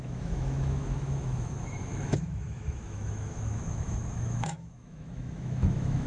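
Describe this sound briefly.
Clothing brushing and rubbing against the camera microphone: low, uneven rumbling that muffles everything else, with three sharp knocks, over a steady high-pitched hum.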